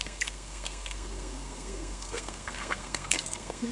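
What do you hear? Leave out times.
Close-miked eating sounds: a person biting and chewing a cooked prawn dipped in sauce, with many short wet clicks and smacks.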